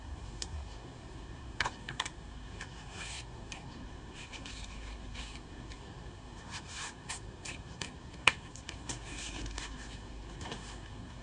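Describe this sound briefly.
Pressed makeup powder being scraped and crumbled out of a compact pan with a small spatula: irregular scratching strokes with many sharp little clicks of the tool against the pan.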